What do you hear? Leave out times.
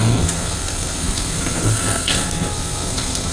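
Steady, loud rush of running water, like a tap left running, with faint indistinct voice-like sounds rising out of it now and then.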